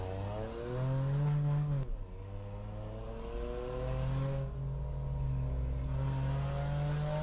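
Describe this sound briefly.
Hyundai HB20's 1.0 three-cylinder engine and aftermarket exhaust diffuser, heard from inside the cabin, accelerating hard.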